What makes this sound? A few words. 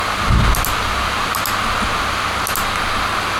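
computer mouse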